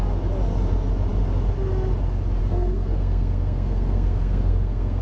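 Steady low drone of a semi-truck's diesel engine and road noise, heard from inside the cab while cruising in highway traffic.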